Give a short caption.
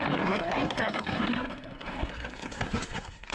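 Mountain bike rolling down a rocky, loose-gravel singletrack: tyres crunching over stones and the bike rattling with many small knocks, over a low wind rumble on the helmet camera's microphone.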